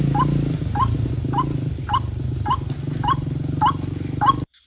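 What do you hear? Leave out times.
White-breasted waterhen call: a low grunting roar that fades.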